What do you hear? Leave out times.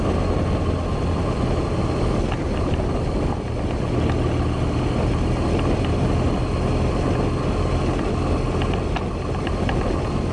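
Steady low rumble and road noise of a vehicle travelling along a rough rural track, with small knocks from the bumpy surface.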